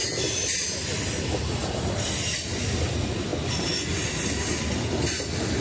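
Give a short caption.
Freight train of covered hopper cars rolling past on a curve.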